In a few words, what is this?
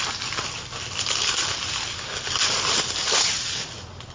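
plastic wrap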